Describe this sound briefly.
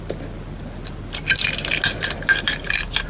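Die-cast toy cars handled and turned over in the hands: light clicks, taps and scrapes of the metal bodies and plastic wheels against fingers and each other.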